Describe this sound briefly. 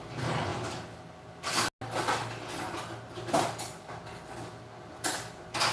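Kitchen handling noises.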